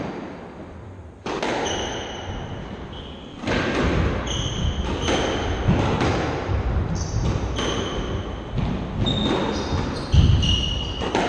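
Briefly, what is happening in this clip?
A squash rally.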